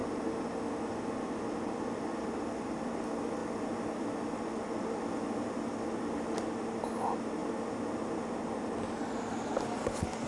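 TIG welding set running while tacking 4130 chrome-moly tubing: a steady hum and hiss of the arc and machine, with a couple of light clicks near the end.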